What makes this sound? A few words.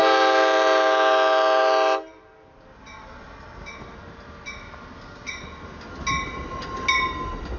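train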